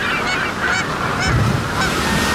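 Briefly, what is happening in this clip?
A flock of gulls calling continuously over surf.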